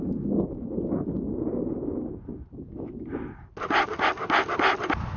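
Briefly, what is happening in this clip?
A bee smoker being lit: its bellows puffing air in repeated strokes while dry fuel is packed in.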